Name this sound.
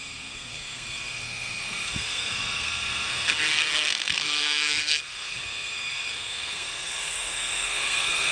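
rotary tool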